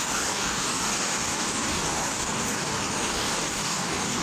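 Tractor engine running steadily while the tractor drives, heard from the driver's seat, with a steady rushing noise.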